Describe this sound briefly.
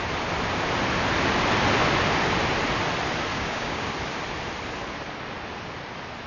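Ocean surf.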